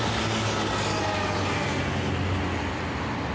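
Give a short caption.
Road traffic: vehicle engines running and passing.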